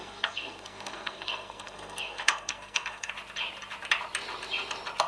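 Irregular small metallic clicks and ticks of a bolt and nut being threaded on by hand at a sump guard's clamp bracket, the fasteners and bracket knocking lightly.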